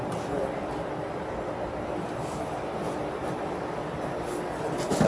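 A single heavy thump near the end as a heavy cardboard box is set down, over steady outdoor background noise.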